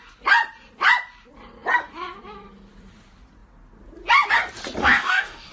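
A dog barking: about five sharp barks roughly half a second apart, a short pause, then a quick run of barks near the end.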